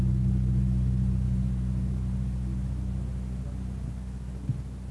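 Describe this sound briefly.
Large hanging bossed temple gong ringing after a single mallet strike, a deep steady hum that slowly fades away.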